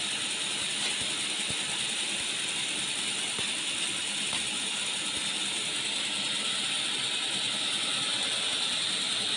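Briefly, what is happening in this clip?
Sawmill log band saw running steadily with a high whine and hiss, with a few sharp knocks from the log carriage now and then.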